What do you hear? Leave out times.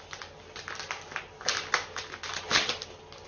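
Plastic bag of shredded cheese being handled, crinkling in a run of irregular rustles and crackles.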